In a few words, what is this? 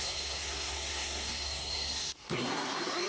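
power tools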